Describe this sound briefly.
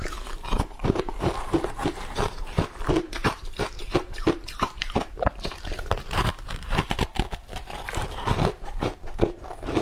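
Frosted ice chunks crunched and chewed close to a clip-on microphone: a dense, continuous run of sharp cracks and crackles as the ice breaks between the teeth.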